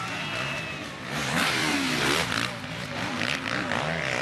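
MX1 motocross bike engines revving hard as riders pass, the pitch sweeping up and dropping back again and again with the throttle and gear changes.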